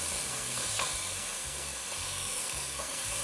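Sliced onion and red pepper sizzling in olive oil in a stainless pan on a powerful gas hob, stirred with a wooden spoon, with one light knock about half a second in.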